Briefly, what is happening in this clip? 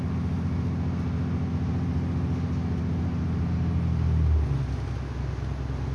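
Irish Rail 29000 class diesel multiple unit heard from inside the passenger car: a steady low engine drone under the running noise.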